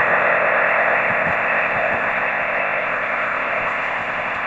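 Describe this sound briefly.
Steady static hiss from a 78 GHz amateur radio station's receiver, heard through its speaker. No reply comes through the noise.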